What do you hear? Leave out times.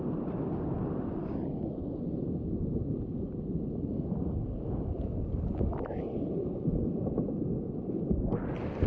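Whitewater rapids rushing loudly around a kayak, picked up close by an action camera's microphone.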